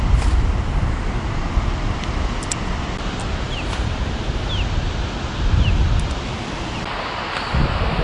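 Wind buffeting the microphone in uneven gusts over a steady rush of water.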